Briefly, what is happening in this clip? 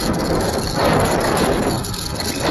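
Rushing wind and road noise from riding a Kaabo Wolf Warrior 11 electric scooter, with wind buffeting the camera microphone; the noise is steady, swelling and easing a little.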